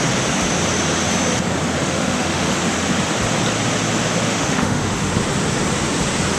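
Mountain stream rushing over rocks: a steady hiss of flowing water.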